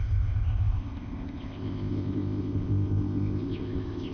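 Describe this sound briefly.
Birds chirping in quick trills over a steady background noise.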